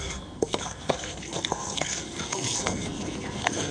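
A metal spoon stirring a dry mix of flour, polenta and sugar in a stainless steel bowl: steady gritty scraping with scattered small clicks of the spoon against the bowl.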